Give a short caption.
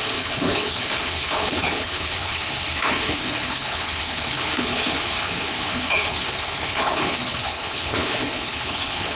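Litti deep-frying in hot oil in a kadai with a steady sizzle. Sharp metal clinks come now and then as a steel slotted spoon knocks against the pan while the fried litti are lifted out.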